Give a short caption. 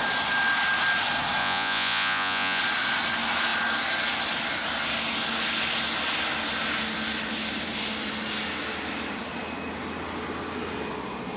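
Boeing 737 MAX 8-200 airliner's CFM LEAP-1B turbofan engines running at taxi power.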